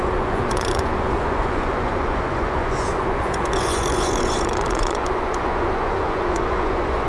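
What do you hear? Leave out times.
Steady road traffic noise, a continuous rumble that holds level throughout. Over it come a few brief high-pitched whirring bursts.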